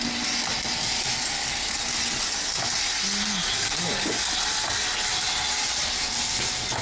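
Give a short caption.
O-scale model trains running on the layout: a steady hiss of wheels rolling on the metal track, with scattered sharp clicks as wheels cross rail joints and switches.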